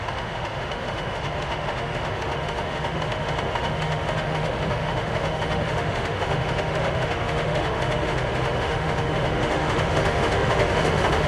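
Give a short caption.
British Rail Class 50 diesel locomotive's English Electric 16-cylinder engine running as the locomotive moves slowly along the track, growing steadily louder as it approaches and passes. Its wheels clatter over the rail joints.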